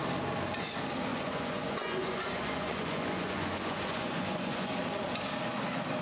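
Kulchas sizzling on a large flat iron tawa: a steady sizzle with scattered clicks as a metal spatula scrapes and taps on the griddle while turning them.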